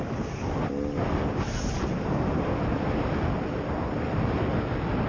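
Beta RR 300 two-stroke enduro motorcycle engine running under way, mixed with heavy wind noise on the helmet-mounted microphone; the engine note stands out briefly about half a second in.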